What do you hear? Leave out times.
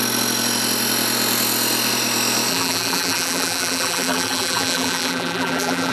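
Craftsman bench-top 4-by-36-inch belt and 6-inch disc sander running with a steady motor hum, its motor fitted with a new capacitor. Wood is pressed against the sanding disc, giving a dense rasping hiss over the hum.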